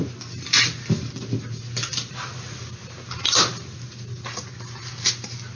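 Cutout footprints being pulled off a whiteboard and handled: a few light taps and rustles, the loudest tap about three seconds in.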